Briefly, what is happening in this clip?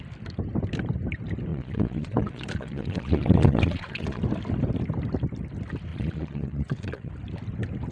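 Gusty wind buffeting the microphone on a small open boat at sea, with water sounds around the hull.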